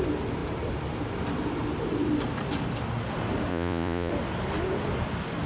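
Domestic pigeons cooing, short calls repeating again and again over a steady low background hum.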